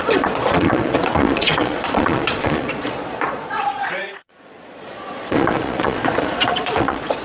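Table tennis rallies: a celluloid ball clicking sharply off rubber bats and bouncing on the table in quick, irregular strikes, over crowd noise in a large hall. The sound cuts out briefly about halfway through, then a second rally of clicks follows.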